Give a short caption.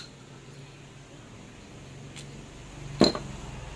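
Metal parts of a dismantled impact driver, its hammer assembly and aluminium gear housing, clinking and knocking as they are handled and set down on the workbench.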